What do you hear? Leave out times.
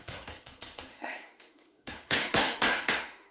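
Gloved hands patting and pressing a Beyond Beef plant-based meat mixture flat on parchment paper over a cutting board.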